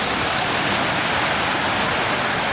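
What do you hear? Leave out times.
Muddy floodwater from an overflowing storm drain rushing steadily across a flooded street after heavy rain, a continuous even rushing that holds its level throughout.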